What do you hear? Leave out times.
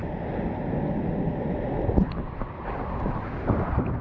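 Big whitewater rapid rushing around a kayak as it is run, with water and wind buffeting the microphone. A few short, sharp hits stand out over the steady rush.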